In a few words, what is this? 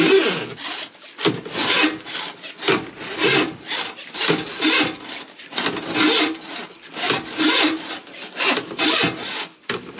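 sink tap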